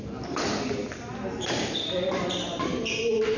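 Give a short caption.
Badminton rally.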